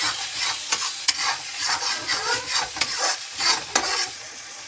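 Slotted steel spoon scraping and stirring onion-tomato masala as it fries in oil in a steel kadai, in quick repeated strokes, a few of them squeaking against the metal. The stirring stops about four seconds in, leaving a steady sizzle.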